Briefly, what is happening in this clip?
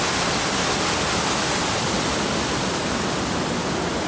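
Rushing water of a small waterfall cascading over rocks on a mountain creek, a steady loud rush that starts suddenly.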